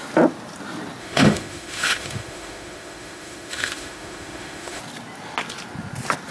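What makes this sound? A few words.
car boot lid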